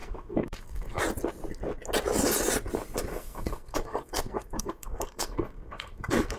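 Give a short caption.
Close-miked eating.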